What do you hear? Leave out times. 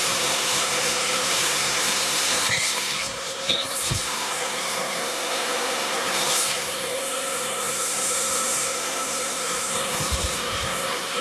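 Upright vacuum cleaner running steadily through its hose and crevice tool, with a constant motor whine over the suction noise.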